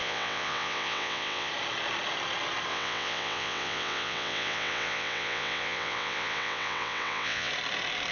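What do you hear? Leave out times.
Jigsaw sawing a curve through a thick solid-wood tabletop.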